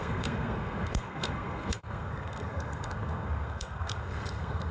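Handheld plastic lighter being clicked: about five sharp, separate clicks at irregular intervals over a low background rumble.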